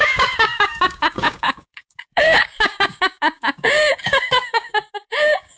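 People laughing and giggling in quick pitched bursts, with a short break about one and a half seconds in.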